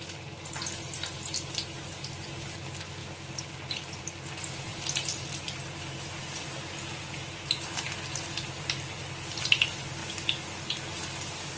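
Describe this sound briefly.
Cauliflower kofta balls deep-frying in hot oil in a kadhai.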